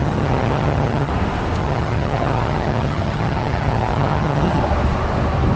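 Steady rushing wind noise on the microphone, with road traffic underneath.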